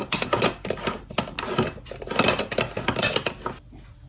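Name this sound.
coffee grinder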